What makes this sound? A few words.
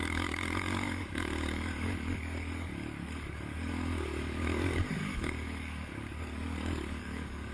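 ATV engine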